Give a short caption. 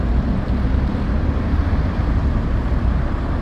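Trams on street track running through a junction, over a steady rumble of traffic.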